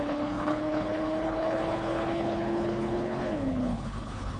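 Ford Crown Victoria's 4.6-litre V8 pulling hard under wide-open throttle, its exhaust note climbing steadily in pitch. About three and a half seconds in the pitch drops sharply and the engine sound falls away as the car moves off.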